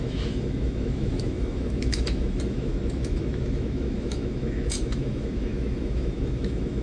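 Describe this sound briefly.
Nail polish bottles clicking lightly against each other and their rack as they are moved about, a dozen or so scattered, irregular clicks over a low steady hum.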